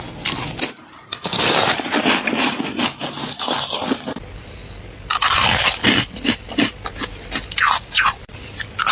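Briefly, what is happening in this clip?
Thick freezer frost being scraped and broken up.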